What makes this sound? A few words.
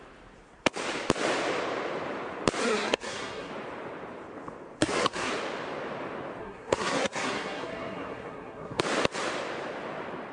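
firework battery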